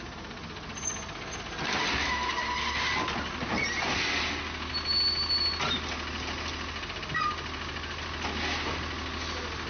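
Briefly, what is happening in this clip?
Labrie Automizer side-loader garbage truck working at the kerb.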